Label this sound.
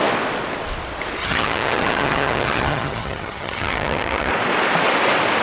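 waves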